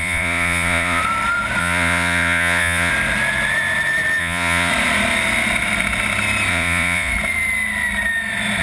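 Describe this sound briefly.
Onboard sound of a 410 sprint car's V8 racing engine running hard, its pitch rising and falling in long sweeps several times as the throttle is worked around the oval.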